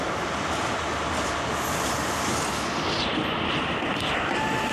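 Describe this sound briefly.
Diesel multiple unit heard from on board, its underfloor engine droning steadily under power.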